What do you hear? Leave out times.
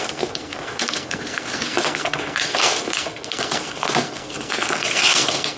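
Kraft masking paper and blue painter's tape being peeled off a book cover and crumpled: a continuous run of irregular crinkling and rustling, with sharper crackles now and then.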